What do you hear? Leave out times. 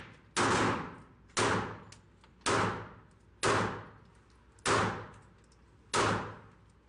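Taurus G3 Tactical 9mm pistol being fired at an indoor range.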